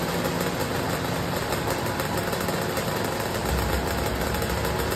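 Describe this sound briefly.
The engines of a twin-engine modified garden pulling tractor running through open upright exhaust stacks, mostly idling.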